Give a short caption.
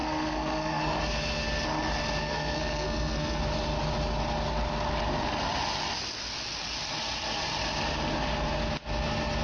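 High-pressure liquid nitrogen lance jetting deposits out of heat exchanger tubes: a loud, steady hiss over a running machine with a steady hum of several tones.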